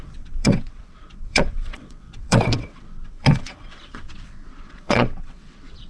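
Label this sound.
digging tool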